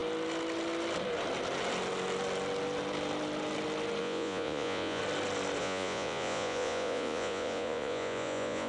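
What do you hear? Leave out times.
Turbocharged Porsche 996 flat-six heard from inside the cabin, running hard under load with its pitch climbing slowly as the car accelerates.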